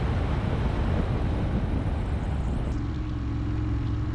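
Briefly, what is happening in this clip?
Ducati Monster R's V-twin engine running at road speed under heavy wind rush, heard from a camera mounted on the bike.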